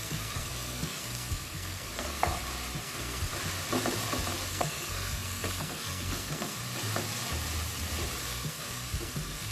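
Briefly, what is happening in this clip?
Chicken pieces and chopped yardlong beans sizzling steadily in hot oil in a wok over high heat, stirred with a wooden spatula. A few short scrapes or knocks of the spatula against the pan are heard now and then.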